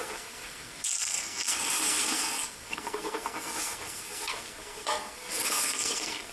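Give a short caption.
A taster sipping red wine and drawing air through it in the mouth: several short, airy slurps and breaths, with a few small clicks of lips and tongue.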